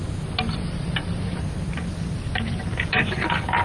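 Low steady hum with a few faint, scattered clicks, then a quick cluster of louder clicks about three seconds in.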